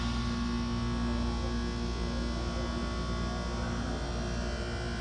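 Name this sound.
elevator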